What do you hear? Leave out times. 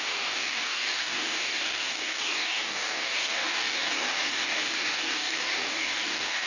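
Wet-vac extractor running, sucking air and flood water off a concrete floor through a small water claw tool on its hose: a steady, high hiss.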